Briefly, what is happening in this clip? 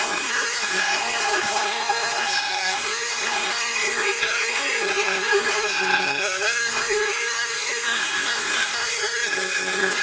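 DABEN CNC 50/70 router's spindle running with a steady whine while its cutter mills a relief into a wooden board, the noise of the bit cutting the wood under it.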